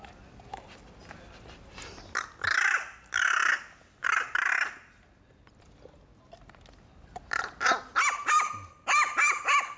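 Crow calling: three or four loud, harsh caws, then a second or two later a quick run of shorter, pitched, bark-like calls, the crow imitating a dog's "wan wan" bark.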